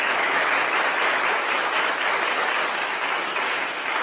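Audience applauding, starting all at once and loud, then slowly easing off.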